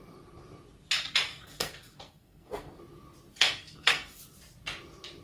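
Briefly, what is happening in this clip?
Scattered light clicks and knocks of a folding camping cot's shock-corded leg sections and plastic joints being handled, about a dozen separate taps.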